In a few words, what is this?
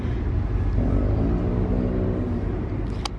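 engine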